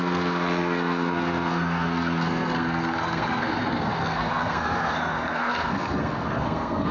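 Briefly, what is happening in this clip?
Cessna 150L light aircraft flying past overhead, its four-cylinder Continental O-200 engine and propeller droning steadily.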